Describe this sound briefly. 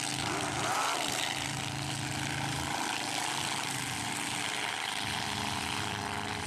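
Several demolition derby cars' engines running and revving at once.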